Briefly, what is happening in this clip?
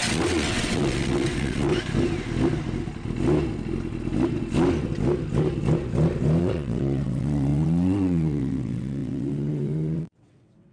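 Air-cooled four-cylinder Kawasaki classic racing superbike being started.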